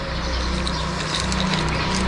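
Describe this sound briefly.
A cat chewing dry kibble from a plastic dish.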